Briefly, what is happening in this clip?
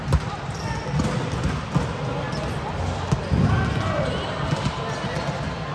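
Volleyballs being hit and bouncing on a hard indoor court, irregular sharp smacks scattered through, with players' voices echoing in a large sports hall.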